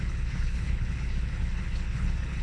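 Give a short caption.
City bus engine idling, heard from inside the bus as a steady low rumble while the bus stands still.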